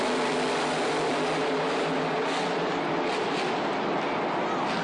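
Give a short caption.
Monster truck's supercharged V8 engine revving loudly, its pitch climbing and falling in repeated surges as it drives.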